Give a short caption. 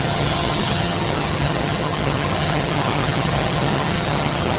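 Steady low hum and drone of running machinery on a garment screen-printing floor.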